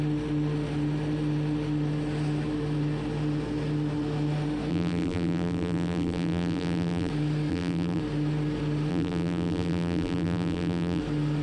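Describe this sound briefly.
Hustler Surfer Pro compact stand-on mower running steadily while mowing: a constant engine drone whose pitch stays unchanged.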